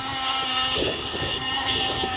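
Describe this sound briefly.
Fully modified Zenoah two-stroke petrol engine of an Insane Cat Gen 2 RC racing catamaran running flat out at high speed, a steady high-revving engine note.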